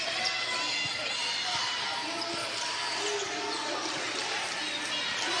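Arena crowd noise as a steady murmur, with a basketball being dribbled on the hardwood court and faint voices from the court. Commentary resumes right at the end.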